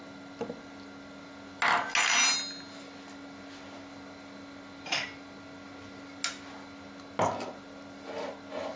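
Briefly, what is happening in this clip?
A spoon clinking and tapping against glass bowls while stirring oak bark and elecampane root steeped in boiling water: a quick run of sharp clinks.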